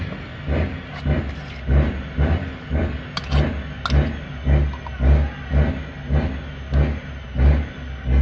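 A fork mixing a thick mayonnaise mixture in a stainless-steel bowl, in a steady beat of about two strokes a second. Each stroke gives a dull thud and a squelchy scrape, with an occasional sharp click of metal on metal.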